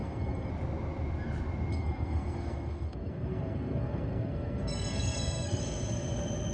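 Hokuriku Shinkansen train running, heard inside the car by the doors as it slows into a station: a dense rumble, with steady whining tones joining about four and a half seconds in.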